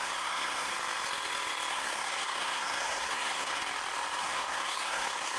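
Xiaomi Mi portable battery-powered air compressor running steadily while it inflates a bicycle tyre toward 4.5 bar. Near the end its sound changes and takes on a more distinct pitched hum.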